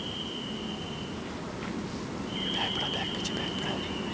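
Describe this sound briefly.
Birds chirping.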